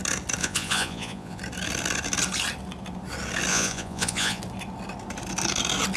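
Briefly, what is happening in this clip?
Snap-off utility knife blade shaving thin curls off an old bar of soap.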